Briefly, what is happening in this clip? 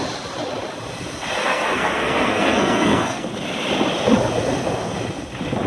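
Wind rushing over the microphone and edges hissing and scraping across groomed snow while riding down a ski slope. The scraping swells and fades with each turn.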